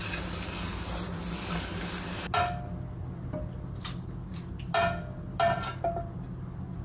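Soft rubbing as a paper towel held in chopsticks wipes out a pot, then after a cut, kitchen tongs knock sharply against a frying pan and a stainless steel container four times, each knock ringing briefly, while fish pieces are served.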